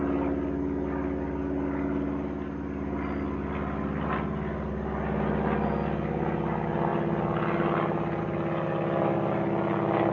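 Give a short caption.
Small airplane's engine running with a steady drone, growing steadily louder throughout.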